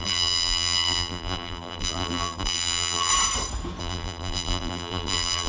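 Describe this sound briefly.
ScotRail Class 385 electric multiple units arriving at a terminus platform, their wheels squealing in repeated high-pitched bursts over a low running rumble.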